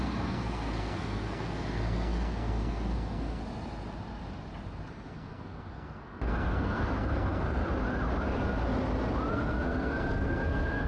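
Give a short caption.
Scania P280 fire engine's diesel engine pulling away and passing.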